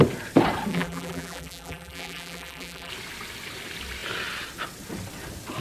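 Two sharp knocks, then a tap running for about two and a half seconds as a washcloth is wetted with cold water.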